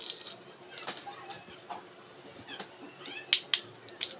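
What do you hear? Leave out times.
Quail eggs being cracked open by hand over a plate: a run of sharp shell clicks and taps.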